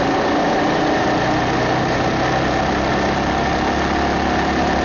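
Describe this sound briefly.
Go-kart's small petrol engine running hard under throttle.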